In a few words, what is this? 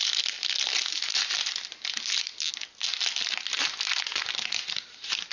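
foil wrapper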